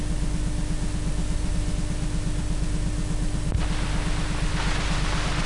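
Low electrical hum and buzz with a fast, even pulsing and a faint steady tone above it; a single sharp click about three and a half seconds in, after which hiss comes up.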